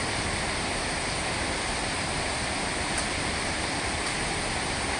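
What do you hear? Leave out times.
Steady rush of a mountain valley stream, an even hiss of running water that holds at one level throughout.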